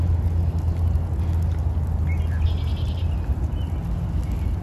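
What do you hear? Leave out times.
Rainy park ambience: a steady low rumble under a soft even hiss of rain, with a few short bird calls over it.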